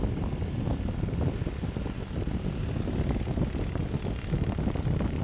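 Wind buffeting the microphone of an action camera on a tandem paraglider in flight: a loud, low rumble that flutters constantly.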